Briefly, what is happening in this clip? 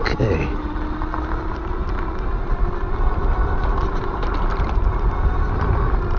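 Fat-tyre electric bike ridden off the pavement onto a rough dry dirt and grass trail.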